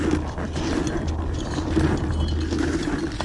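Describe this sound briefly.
Touring skis scraping and grinding over hard, icy snow as the skier climbs, in a steady stride rhythm with small clicks.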